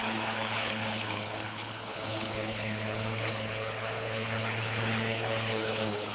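Robotic lawn mower's small petrol engine running steadily at a constant speed as the mower drives across the lawn.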